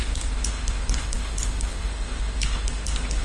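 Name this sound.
computer keyboard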